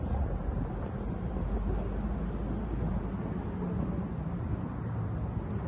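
Steady city road traffic, cars passing on the road, with a low wind rumble on the microphone.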